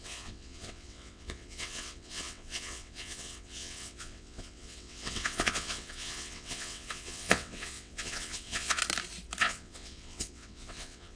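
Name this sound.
sand crumbling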